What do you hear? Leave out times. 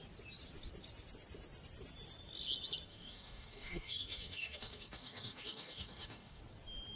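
High-pitched rapid rattling trills in four loud bouts.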